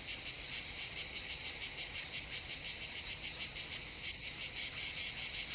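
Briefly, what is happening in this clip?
Cicada singing: a high buzz made of rapid, even pulses.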